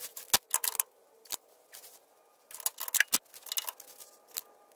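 Hand socket ratchet clicking as it loosens rusty transmission mount bolts: single clicks and short quick runs of clicks at uneven intervals, with a faint steady hum underneath.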